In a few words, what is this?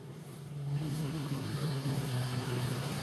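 vehicle engine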